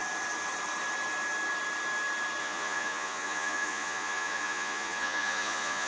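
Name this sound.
hair dryer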